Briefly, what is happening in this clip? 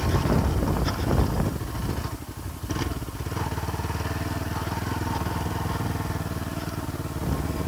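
Motorcycle engine running while ridden over a rough off-road trail, the revs rising and falling.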